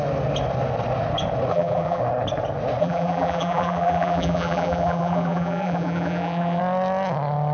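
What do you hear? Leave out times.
Ford rally car engines running hard, the pitch climbing in repeated sweeps as a car accelerates up through the gears.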